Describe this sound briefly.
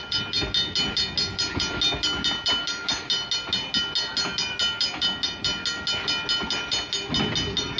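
Railroad crossing bell ringing in rapid, even strokes while the train's cars roll past the crossing.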